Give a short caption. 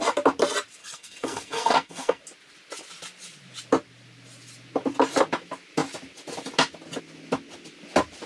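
Wooden slats knocking, clattering and rubbing against a wooden closet frame as they are handled and set into place as shelves, with a dense run of rattling knocks early on and scattered single knocks after it.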